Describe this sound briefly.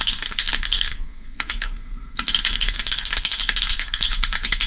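Fast, continuous typing on an acrylic Alice-layout keyboard with an integrated 5 mm acrylic plate, lubed NovelKeys x Kailh Cream linear switches (Krytox 205g0, 72 g springs, switch films) and GMK Striker keycaps. It is a dense stream of key strikes.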